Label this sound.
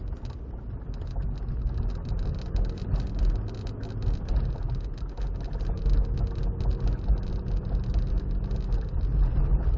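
car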